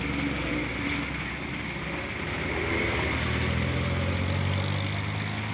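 A heavy vehicle engine running at idle, its low hum swelling for a couple of seconds past the middle, with road traffic going by.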